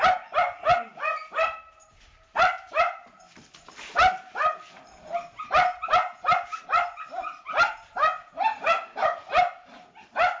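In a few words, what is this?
dog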